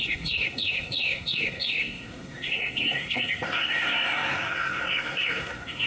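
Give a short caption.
Birds calling: rapid runs of repeated chirps.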